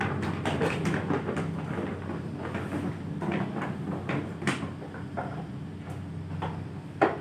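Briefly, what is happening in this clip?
Clear plastic AC washing cover being stretched and tucked around a wall-mounted split air-conditioner indoor unit: irregular rustling and crinkling of the plastic sheet with scattered knocks against the unit's casing.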